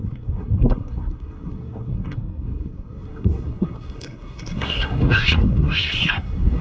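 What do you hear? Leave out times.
Spinning reel being cranked to reel in a hooked fish.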